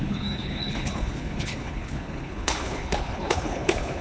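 Badminton players' shoes and play on an indoor court: a brief high squeak about half a second in, a few sharp smacks a second in, then about five sharp, evenly spaced smacks, a little under half a second apart, in the second half.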